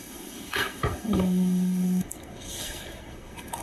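Cut tomatoes dropped by hand into an empty plastic blender jar, making a couple of sharp knocks about a second in. A short, steady low hum follows for about a second.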